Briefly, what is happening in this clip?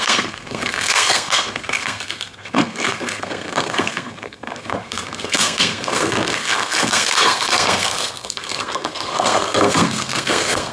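Card packaging being torn open and crinkled by hand: a long run of irregular crackles and rustles.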